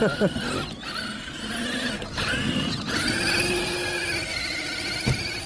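Axial SCX6 Honcho RC crawler's electric motor and drivetrain whining under load as the truck strains to climb over a rock, the pitch wavering slightly. Two short clicks come near the end.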